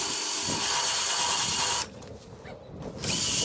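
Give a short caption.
Power drill with a flat spade bit boring holes into wooden ceiling-molding boards.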